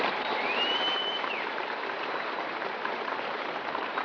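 Studio audience applauding an entrance on an old radio broadcast recording, a steady clatter of hands with a whistle that rises, holds and falls about a second in.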